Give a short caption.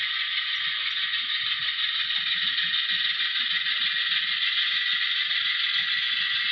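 Model railroad tank cars rolling along the track: a steady high rolling hiss of metal wheels on rail.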